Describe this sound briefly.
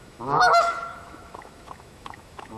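Canada geese honking.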